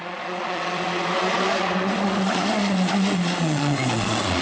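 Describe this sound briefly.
A series of Citroën DS3 rally cars with turbocharged four-cylinder engines accelerating hard out of tarmac corners. Engine pitch climbs in steps through quick gear changes, dropping on downshifts for the bends, with tyres squealing and skidding.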